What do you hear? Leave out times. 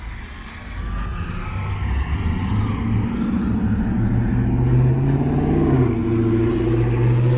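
Street traffic: a motor vehicle drives past.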